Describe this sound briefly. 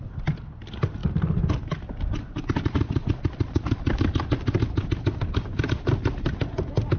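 Paintball markers firing in rapid strings of sharp pops, over a low rumble of movement and handling on the microphone.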